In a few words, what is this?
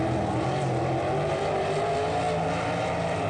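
race car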